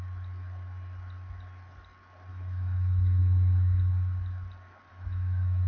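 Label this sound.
hum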